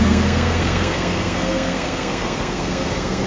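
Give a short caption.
Two-stroke V-twin of a 1994 Honda NSR250R SE idling through a Dog Fight R expansion chamber and silencer: a steady hum.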